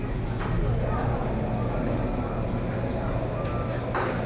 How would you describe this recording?
In the restaurant, Traffic Sound